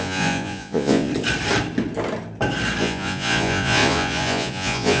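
A small piece of wood scraping excess fresh mortar from around an electrical box set in a masonry wall, in repeated rough scraping strokes.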